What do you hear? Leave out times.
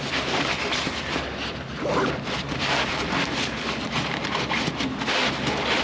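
Waterproof fabric compression sack being handled and its straps worked, making irregular rustles and swishes.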